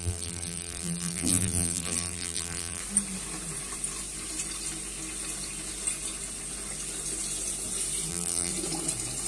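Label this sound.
water tap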